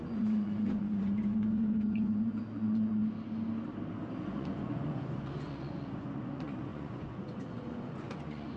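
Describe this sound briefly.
Motorhome engine running steadily, its pitch shifting a few times as it is driven. A few sharp knocks or clicks.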